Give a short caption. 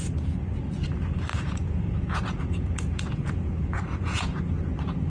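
A small plastic power bank handled in the fingers and set on a tabletop: scattered light plastic clicks and taps.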